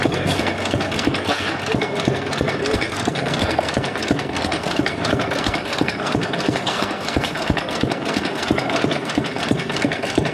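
Vintage Lauson stationary flywheel engine running steadily, with an even, rapid ticking of sharp clicks, several a second, from its running gear.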